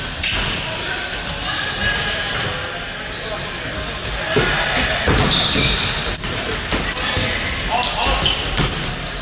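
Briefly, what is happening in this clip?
Futsal ball being kicked and bouncing off a hardwood hall floor, with thuds scattered through and many short high-pitched sneaker squeaks as players run and turn, echoing in a large hall.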